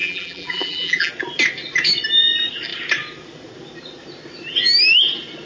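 Small birds calling and singing: a run of short, clear whistled notes and chirps, then a louder slurred, sweeping whistle about four and a half seconds in.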